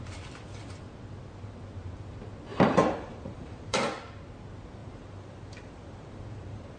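A metal spoon clinking and scraping on a ceramic plate, with two sharp knocks about three and four seconds in. A faint crinkle of aluminium foil comes first, as a baked fig is taken out of its foil wrap.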